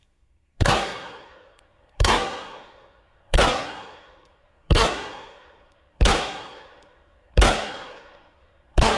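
Eight shots from a CZ vz. 38 double-action-only pistol firing .380 ACP, spaced evenly about one every second and a half, each shot ringing out and fading over about a second.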